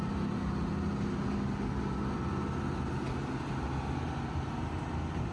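Small ride-train locomotive idling while it stands at the platform: a steady low rumble with a constant hum.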